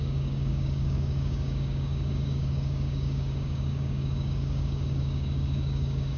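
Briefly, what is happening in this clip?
Helicopter in flight heard from inside the cabin: a loud, steady engine-and-rotor drone with a low hum and a faint high whine above it.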